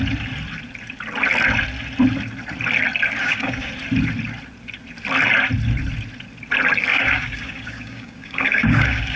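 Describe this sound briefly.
Canoe paddle strokes in lake water.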